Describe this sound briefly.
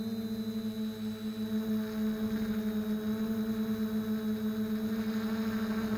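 Quadcopter's electric motors and propellers whining steadily, heard up close from a camera mounted on the craft.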